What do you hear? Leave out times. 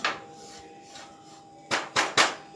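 Spatula scraping through a pan of dry roasted semolina.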